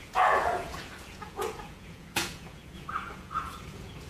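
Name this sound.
dog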